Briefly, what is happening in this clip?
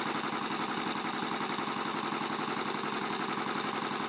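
NGH GF38 38cc four-stroke petrol engine on a model aircraft running with its propeller spinning, on its first run-in on a 25:1 fuel-oil mix.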